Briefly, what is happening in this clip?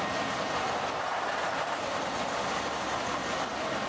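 Busy fairground ambience.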